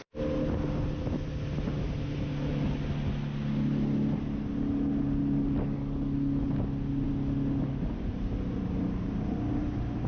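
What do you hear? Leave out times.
Boat's outboard motor running steadily at low speed.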